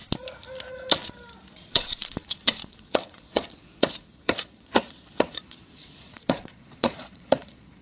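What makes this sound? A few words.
hatchet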